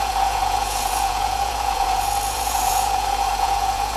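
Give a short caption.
Bench belt sander motor running steadily.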